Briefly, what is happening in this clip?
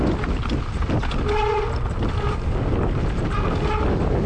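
Mountain bike running down a rough trail: continuous rumble and rattle of tyres and frame over rocks and dirt, with wind on the microphone.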